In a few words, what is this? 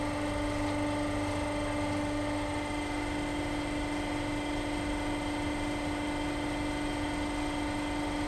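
hydraulic press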